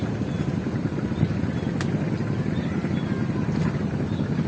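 A steady low rumble, like a motor running, with a single sharp click about a second in.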